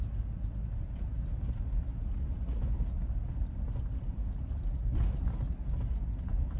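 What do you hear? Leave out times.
Car on the move.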